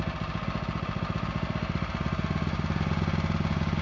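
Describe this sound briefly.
Neva MB-2 walk-behind tractor's single-cylinder petrol engine running steadily under load as it pulls a KKM-1 potato digger through the soil.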